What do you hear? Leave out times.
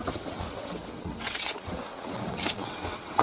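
Steady high-pitched drone of an insect chorus.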